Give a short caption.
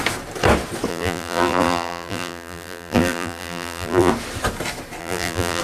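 Cardboard box being opened and handled.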